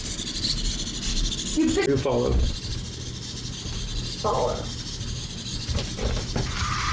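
Small electric gear motors of a SunFounder four-wheel-drive Raspberry Pi robot car running, a steady low hum with rubbing and hissing noise.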